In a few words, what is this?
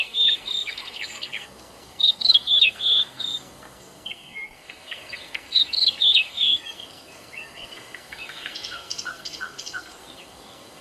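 nightingale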